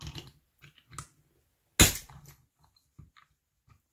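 Old crystal of a Seiko Monster dive watch being pushed out of its case in a watch crystal press. A few faint creaks and clicks as the press bears down, then one loud, sharp crack about two seconds in as the crystal pops free. It sounds like something smashed, but nothing broke.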